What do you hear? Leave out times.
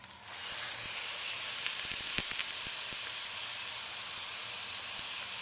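Raw bone-in lamb pieces sizzling in a hot oiled grill pan as they are laid in by hand.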